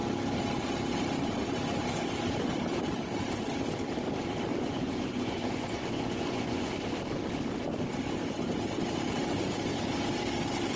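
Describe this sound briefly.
Steady engine drone and road noise from a vehicle moving through city traffic.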